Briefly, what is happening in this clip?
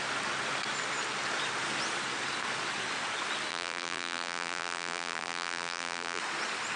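Steady splashing of a fountain jet falling onto a pond's surface.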